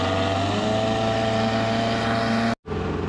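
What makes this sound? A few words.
outboard motor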